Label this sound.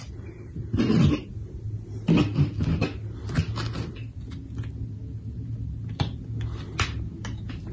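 electric drill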